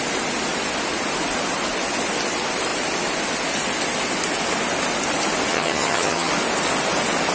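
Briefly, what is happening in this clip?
Steady rain falling, with a few sharp ticks of nearby drops.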